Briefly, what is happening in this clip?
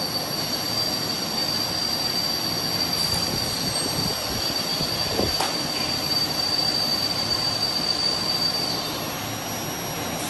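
Holytek PUR profile wrapping machine running: a steady mechanical din of motors, rollers and feed belts carrying profiles through.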